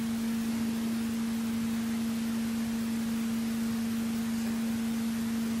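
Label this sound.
hum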